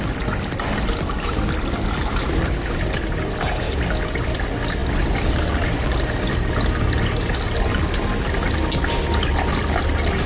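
Water pouring and trickling steadily from a floating-tap fountain, running down its clear acrylic column into the pot's basin below.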